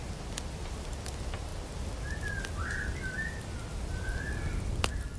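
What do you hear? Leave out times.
Wood fire crackling with sharp, irregular pops.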